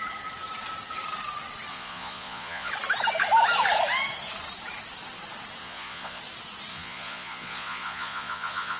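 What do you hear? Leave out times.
Keel-billed toucan calling.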